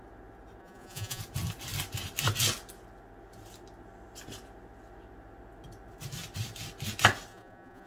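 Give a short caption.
A yellow onion being trimmed with a knife and peeled by hand: short crackly bursts as the blade cuts through the onion and its dry papery skin and the skin is torn off.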